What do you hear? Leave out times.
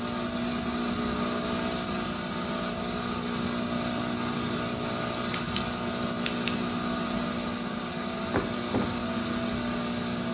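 Steady electrical hum and hiss from old videotape playback, with a few faint clicks.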